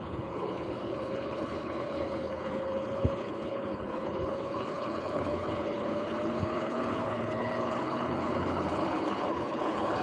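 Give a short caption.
Sur-Ron X electric dirt bike under way: a motor and drivetrain whine over wind and tyre rush.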